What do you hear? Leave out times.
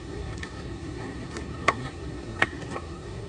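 Steel brake parts being handled during a drum-brake shoe and return-spring fitting.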